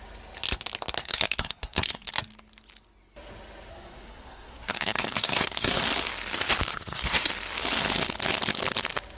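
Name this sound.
car tyre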